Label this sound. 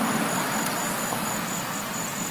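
cricket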